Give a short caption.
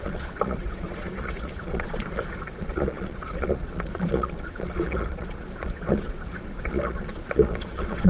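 Double-bladed kayak paddle dipping into sea water, a splash with each stroke, with water washing along the kayak's hull.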